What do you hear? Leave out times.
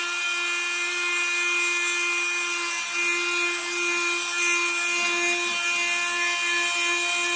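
Ridgid corded detail sander with a triangular sanding pad running steadily with a high-pitched whine while sanding dried spackling flush with model railroad rails.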